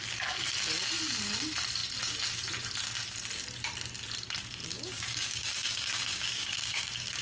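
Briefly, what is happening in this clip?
Pork lumpia (Filipino spring rolls) sizzling in shallow oil in a stainless steel frying pan, with sharp clicks of metal tongs against the pan as the rolls are turned and lifted out.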